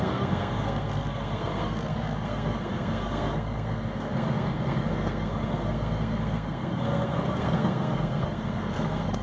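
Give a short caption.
Scania OmniCity CN270UB city bus running in service, heard from aboard: steady engine and road noise.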